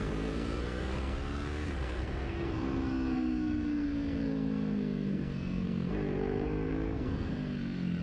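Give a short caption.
Kawasaki Ninja 400's parallel-twin engine heard on board, revs climbing and falling over and over, with sudden steps in pitch at gear changes. A low wind rumble on the microphone comes and goes underneath.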